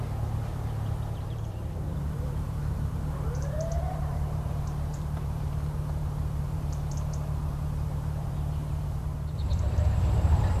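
Narrowboat diesel engine running with a low, steady thrum that grows louder about nine seconds in as the boat passes close, with a few short bird chirps above it.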